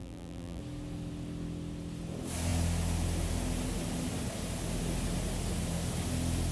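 Touchless car wash spray hitting the van's body during the polish stage, heard from inside the empty cargo van over a steady low mechanical hum. About two and a half seconds in, the spray suddenly gets much louder and turns into a full, steady hiss.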